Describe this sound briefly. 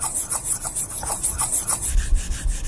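Separate short clicks, taps and scrapes of small tools against plastic cosmetic cases and a glass jar.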